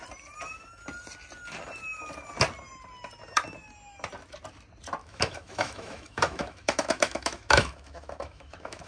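Plastic toy ambulance handled while its packaging ties are pulled free: squeaky tones gliding up and down in the first half, then a quick run of plastic clicks and knocks as the toy is turned over.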